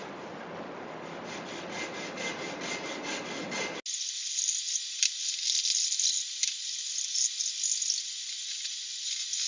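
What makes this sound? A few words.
hand scraper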